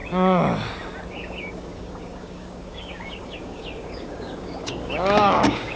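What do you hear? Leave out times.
Small birds chirping steadily in the background.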